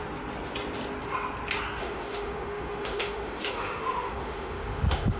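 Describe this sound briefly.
Latex examination gloves being pulled on, with small clicks and snaps over a steady fan-like hum.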